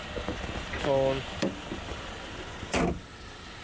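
A truck's hinged front service lid is swung down and shut: a sharp click about one and a half seconds in, then a loud thump near three seconds as it closes, over a steady low rumble.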